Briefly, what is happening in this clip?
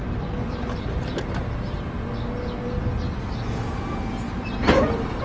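Electric commuter train pulling out of a station platform.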